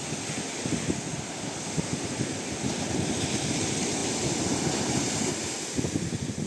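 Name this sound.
sea waves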